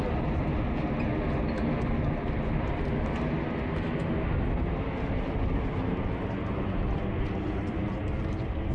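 Steady low rumble of a boat's twin Yamaha outboard motors running, mixed with wind on the microphone.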